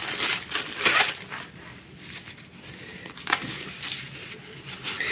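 Thin clear plastic bag crinkling in a few brief, faint rustles as a black nylon walkie-talkie holster is slid out of it and handled.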